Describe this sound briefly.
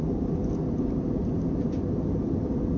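Steady cabin noise of a jet airliner in cruise flight: engine and airflow noise, deep and even, with a faint steady tone in it.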